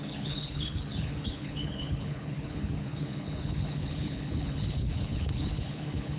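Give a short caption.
Birds chirping and trilling in high, quick notes over a steady low rumble.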